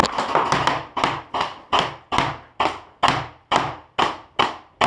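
Paintball marker firing a steady string of shots, about three a second, sharp pops that start suddenly and keep an even rhythm.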